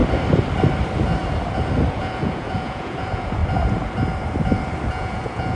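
Railway level-crossing alarm ringing in a steady repeating tone as an electric commuter train runs away over the track, its rumble fading under low, gusty noise.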